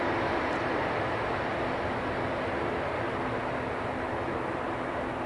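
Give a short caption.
Airbus A220-300's Pratt & Whitney PW1500G geared turbofan engines running: a steady jet rush with a low steady hum, slowly getting quieter.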